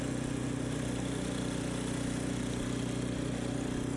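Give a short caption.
Craftsman two-stage snow blower's gas engine running steadily under load as the auger chews through deep snow and throws it out of the chute, holding an even pitch throughout.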